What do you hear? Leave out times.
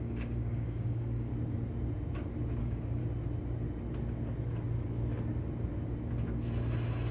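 Cordless DeWalt impact driver working on the blower shaft bearing to loosen it for removal, in short bursts of rapid hammering separated by pauses, over a steady low hum.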